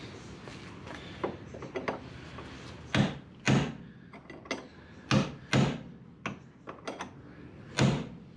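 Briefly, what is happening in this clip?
Angle grinder with a flap disc grinding the steel door hinge pin flat so it can be drilled.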